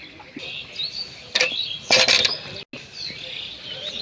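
Metal kitchenware clanking: one sharp clank about one and a half seconds in, then a short rattle of clanks half a second later. Small birds chirp throughout.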